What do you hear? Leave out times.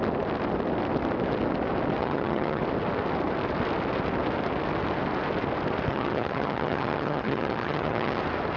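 Steady rush of airflow and propeller/motor noise heard from on board a TBS Caipirinha flying wing in flight, with wind buffeting the microphone.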